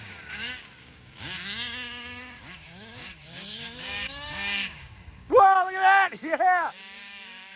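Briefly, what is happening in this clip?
Small two-stroke engine of a large-scale gas RC car revving up and down again and again as it is driven hard, pitch climbing and falling with the throttle.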